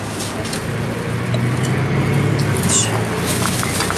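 A plastic bag rustling and crinkling as it is handled, heard as light scattered clicks over a steady low hum.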